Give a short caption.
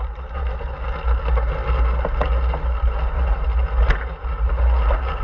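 Wind buffeting the microphone of a handlebar-mounted camera, together with bicycle tyres rolling over a gravel path.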